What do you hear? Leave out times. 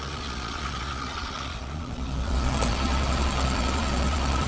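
Brastemp Ative BWL11 top-loading washing machine running with its basket spinning: a steady motor and belt-drive hum.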